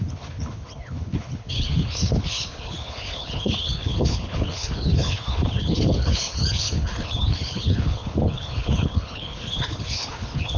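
Flock of long-billed corellas chattering, dense overlapping short harsh calls, starting about two seconds in, over a low rumble with scattered low thuds.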